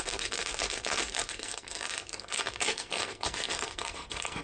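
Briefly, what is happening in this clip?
Plastic wrap and paper crinkling and rustling around a sandwich while a knife saws through the wrapped sandwich.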